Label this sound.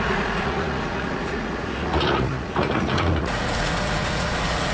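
tractor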